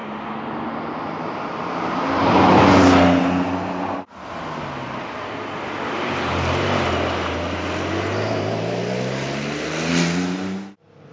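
Porsche 992 Carrera GTS Cabriolet's twin-turbo flat-six driving past: it comes up and passes close about three seconds in. After a cut, the engine note climbs steadily as the car accelerates out of a bend, then breaks off near the end.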